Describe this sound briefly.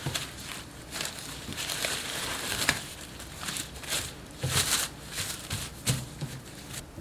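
Plastic cling wrap crinkling in quiet, irregular crackles as it is peeled back and opened out from a slab of cookie dough.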